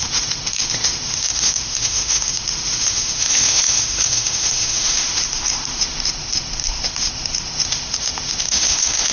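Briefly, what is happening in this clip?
Grass and straw rustling and crackling in many small quick ticks as a mini pig roots and walks through it.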